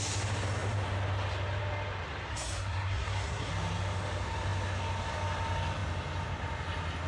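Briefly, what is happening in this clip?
Freight train rolling slowly past: a steady rumble of the locomotive engines and the wheels on the rails, with short high wheel squeals on the curve.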